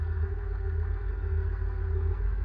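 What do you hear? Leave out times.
Deutz-Fahr Agrosun tractor's diesel engine idling, heard close to its exhaust stack.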